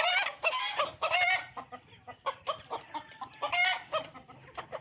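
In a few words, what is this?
chicken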